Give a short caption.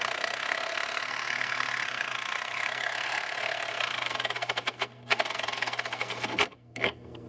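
Jigsaw cutting the edge of the lock opening in an RV door to enlarge it, in two bouts.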